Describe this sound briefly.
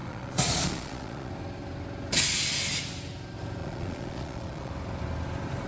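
Silage bagging and press machine running steadily: conveyor and electric motors.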